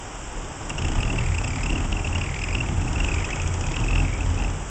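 Hand-cranked winch of a homemade mast raising system hauling a sailboat mast up through a block and tackle. It makes a faint low rumble with a wavering squeak above it, starting about half a second in and stopping shortly before the end.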